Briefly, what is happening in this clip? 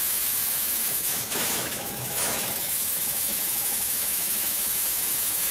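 Automatic chain-link fence weaving machine running: a steady, loud hissing, rattling mechanical noise.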